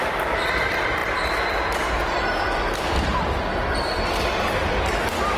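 Badminton hall ambience: frequent sharp racket-on-shuttlecock hits and short shoe squeaks on the court floor from several courts, over a steady din of voices, echoing in the large hall.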